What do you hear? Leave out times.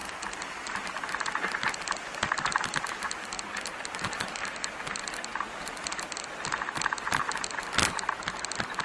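Wheels rolling over a dirt and gravel track: a steady crunching hiss thick with small clicks and rattles, louder in several rough patches.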